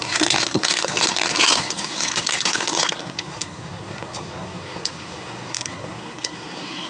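Foil wrapper of a chocolate orange crinkling and tearing for about three seconds, followed by a few scattered light clicks.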